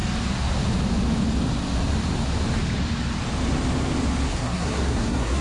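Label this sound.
wind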